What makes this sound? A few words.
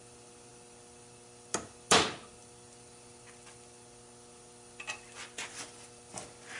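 hammer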